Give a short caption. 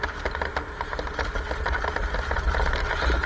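Mountain bike riding down a dirt forest trail: tyres rolling over dirt and roots.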